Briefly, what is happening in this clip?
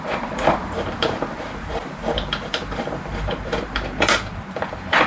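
Light, scattered clicks and small knocks from tools and bolts being handled while the front mudguard is worked free of the fork legs.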